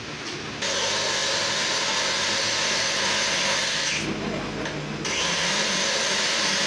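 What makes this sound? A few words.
power drill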